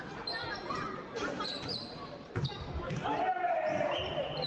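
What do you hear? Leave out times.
A volleyball being struck and bouncing during a rally.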